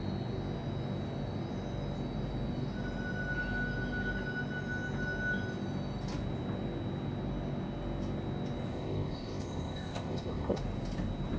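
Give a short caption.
Singapore MRT Circle Line train pulling slowly into a station, heard from inside the carriage.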